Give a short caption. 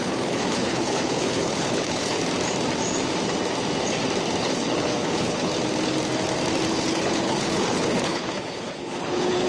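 A Budapest tram running along its line, heard from inside the car: a steady rumble of wheels on the rails, with thin whining tones that drift slowly in pitch.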